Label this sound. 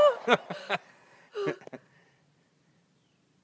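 gunshot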